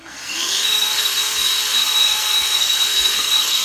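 Cordless handheld vacuum cleaner switched on: its motor spins up with a rising whine, then runs steadily at a high, even whine with a rushing hiss of air.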